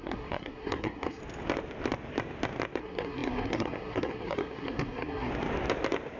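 Aerial fireworks bursting overhead in a rapid, irregular barrage of sharp bangs and pops, several a second, over a constant low rumble.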